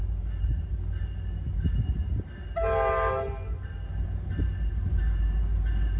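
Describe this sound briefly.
Tri-Rail commuter train's diesel locomotive sounding its horn for a grade crossing.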